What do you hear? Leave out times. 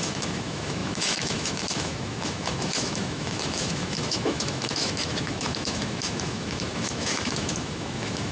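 Sheets of origami paper rustling and crinkling as they are folded and creased by hand, with irregular small crackles and taps.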